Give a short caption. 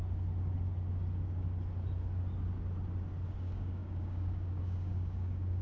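Steady low hum of an idling engine.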